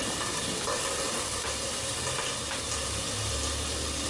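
Bacon-wrapped chicken fillet sizzling in oil on a covered stovetop grill pan: a steady frying hiss with a few faint pops, and a single knock near the end.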